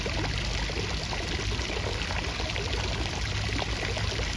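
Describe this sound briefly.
Flowing water rushing steadily, an even noise that does not change.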